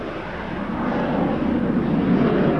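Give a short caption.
Sukhoi Su-25 attack jet's twin turbojet engines on a low display pass.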